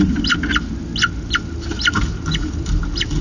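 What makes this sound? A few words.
falcon chick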